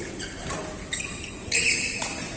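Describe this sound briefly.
Badminton rally.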